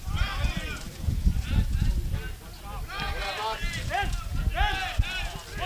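Footballers shouting short calls to each other across the pitch, each call rising and falling in pitch, over a low rumble of wind on the microphone.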